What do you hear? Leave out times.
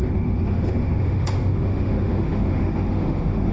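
A moving intercity train heard from inside the coach: steady, loud wheel-and-rail rumble.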